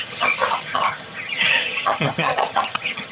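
Mother hen with chicks clucking: a run of short, sharp clucks at an uneven pace.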